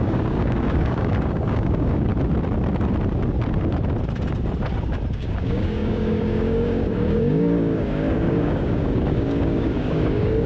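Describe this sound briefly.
Side-by-side UTV engine heard from inside the cockpit while driving hard on a dirt track, with a constant rumble of engine, tyres and wind.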